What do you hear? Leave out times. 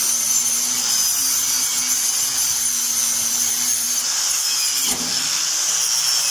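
Angle grinder running with a knotted wire wheel, brushing slag off a fresh flux-core weld bead on steel: a steady high whine that wavers a little as the wheel is pressed on the metal.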